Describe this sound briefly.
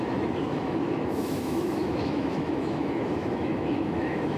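R62 subway train running into the station past the platform, a loud steady rumble of steel wheels on the rails.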